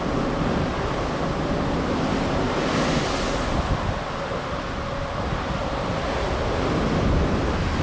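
Wind buffeting the microphone over the steady rush of sea waves churned up by a moving cruise ship. The rush swells louder and hissier for a moment about two and a half seconds in.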